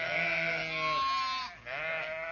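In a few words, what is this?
sheep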